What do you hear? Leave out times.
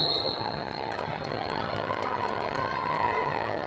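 A basketball dribbled on a wooden gym floor amid voices from the crowd and players, echoing in the gymnasium.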